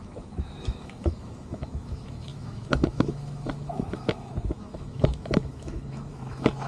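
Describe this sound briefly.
Several kittens eating together, with irregular small chewing and biting clicks.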